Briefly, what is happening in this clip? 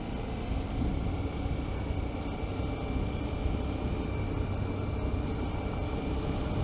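Suzuki V-Strom 650's V-twin engine running steadily under way, with tyre noise on a gravel road and wind noise.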